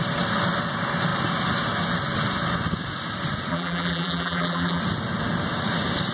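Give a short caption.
Ride-on mower engine running steadily as it cuts grass, growing a little fainter as it moves away.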